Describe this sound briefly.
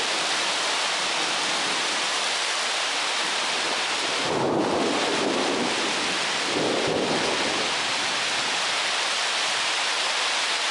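Steady rain hiss of a night thunderstorm with short claps of thunder.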